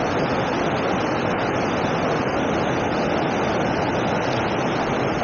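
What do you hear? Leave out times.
Steady rushing of water pouring over a river weir.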